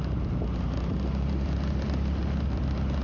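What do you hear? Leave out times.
Steady wind noise on the microphone over the even hum of a motorcycle engine riding at a constant pace.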